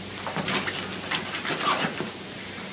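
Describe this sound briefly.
A pause in blowing up the folding kayak's air chamber by mouth.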